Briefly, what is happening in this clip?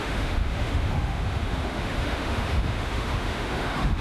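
Wind buffeting the microphone, heavy low rumble, over a steady rush of running water.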